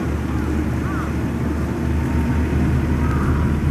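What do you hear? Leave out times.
Outdoor shoreline ambience.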